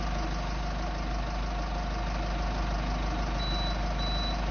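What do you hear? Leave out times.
Automatic tyre inflator cabinet running with a steady hum while it fills a pickup tyre.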